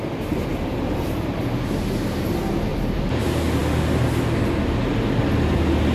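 Class 144 Pacer diesel railbus standing at the platform with its engine idling, a steady low hum.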